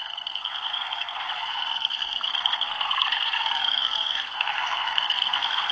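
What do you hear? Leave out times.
A dense chorus of many small calling animals: a rapid, high trilling over a lower busy babble, fading in and growing steadily louder.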